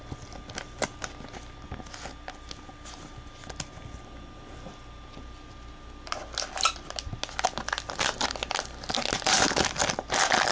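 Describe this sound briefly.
Trading card pack wrapper being torn open and crumpled: a few faint clicks of handling.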